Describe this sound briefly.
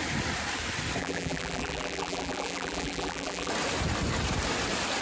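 Floodwater rushing in a steady, even roar of water.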